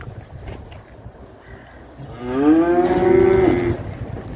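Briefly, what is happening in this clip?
Beef cattle mooing: two long moos.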